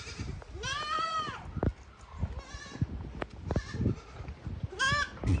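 Goats bleating: one loud bleat about half a second in and another near the end, with fainter bleats between, over scattered knocks.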